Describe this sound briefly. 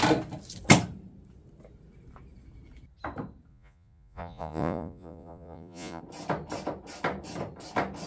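Metal clinks, knocks and quick ticking as a road wheel is hung on a car's hub and its lug nuts are spun onto the studs by hand.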